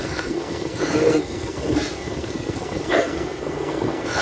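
Aerosol throttle-body cleaner sprayed in several short hissing bursts, about one a second, into the air passages of an idle air control valve, over a steady background drone.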